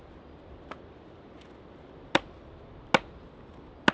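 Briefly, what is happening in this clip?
Hatchet chopping into cedar on a log: about a dozen sharp, irregular chops, splitting bark and wood.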